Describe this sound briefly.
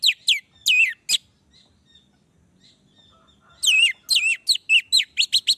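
Orange-headed thrush singing.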